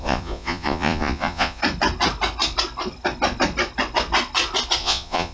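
Bristle brush loaded with oil paint working against a stretched canvas in quick short strokes, a soft scratchy tapping about seven times a second.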